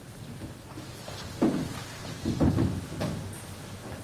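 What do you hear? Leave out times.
Prop boxes being set down on a wooden stage floor.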